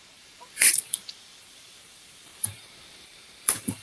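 A few short, sharp clicks over faint background hiss, the loudest about a second in and a quick pair near the end.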